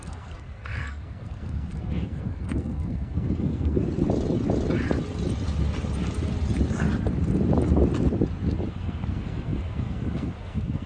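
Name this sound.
car engine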